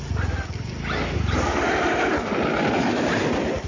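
Traxxas X-Maxx electric RC monster truck driving back over brick pavers. Its tyres and drivetrain make a noisy rumble that swells and fades a few times.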